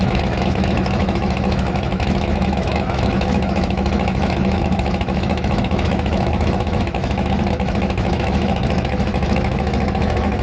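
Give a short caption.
Drag-race hot rod engines idling.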